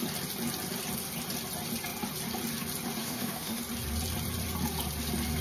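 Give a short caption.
Bathroom sink tap running steadily into the basin.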